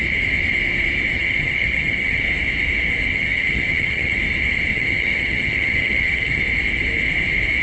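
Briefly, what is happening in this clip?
Steady, high-pitched chorus of crickets and other night insects trilling without a break, with a fainter, thinner trill higher up.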